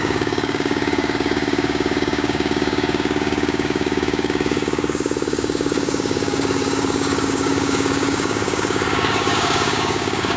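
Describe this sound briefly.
Single-cylinder Dongfeng diesel engine running steadily, driving a circular sawmill blade.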